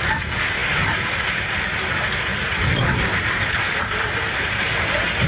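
Cabin noise of a fast passenger ferry underway in 2-metre waves: a loud, steady rush of engine drone and water against the hull, with low thumps about three seconds in and near the end.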